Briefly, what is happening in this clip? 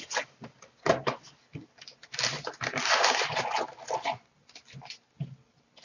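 Hands tearing open the wrapper of a sealed box of trading cards and handling cards: several short bouts of rustling and tearing with small clicks in between.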